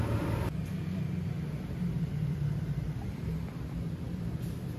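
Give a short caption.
Steady low engine rumble of motor traffic, with light knocks of a knife chopping spring onions on a wooden chopping board.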